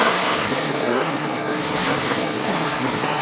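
Steady running hum and hiss of a vacuum membrane press, with a constant low hum underneath.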